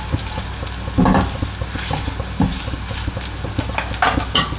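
Tempering of whole cumin seeds, dried red chillies and bay leaves sizzling in hot oil in an aluminium kadai, with scattered crackles and pops as the spices splutter, the sign that the oil is hot and the tempering is done. A spatula stirring scrapes against the pan about a second in.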